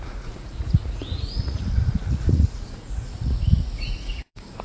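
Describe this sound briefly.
Outdoor garden ambience.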